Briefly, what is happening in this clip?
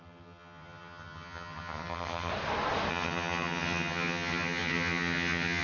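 Shinkansen bullet train passing at speed.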